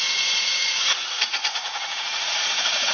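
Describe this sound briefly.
Power drill spinning a 5/8-inch paddle bit straight through the side wall of a dry box.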